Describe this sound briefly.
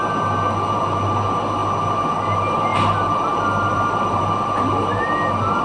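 Steady mechanical noise of running machinery.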